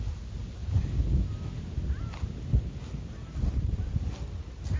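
Wind buffeting the microphone in irregular gusts, with a few sharp knocks from handling.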